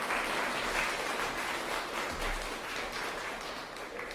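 Audience applauding, a dense patter of clapping that slowly tapers off toward the end.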